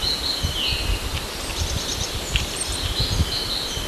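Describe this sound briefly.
Small woodland songbirds calling and singing.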